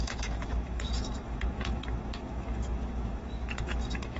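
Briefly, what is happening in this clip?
Prairie dogs chewing dried chickpeas.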